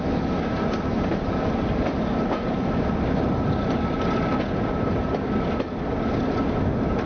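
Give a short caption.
Railway passenger coach running along the line, a steady rumble and rattle of wheels on track heard from the carriage window, with a thin steady high tone over it.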